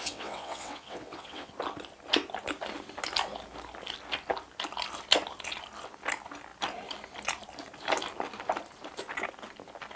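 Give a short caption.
Close-miked crunching and chewing of crispy fried chicken bites, irregular crackly bites one after another.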